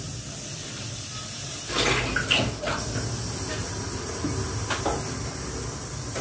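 Cooking oil poured into an aluminium kadai on the gas stove: a splashing pour of about a second, with a few sharp pops a few seconds later.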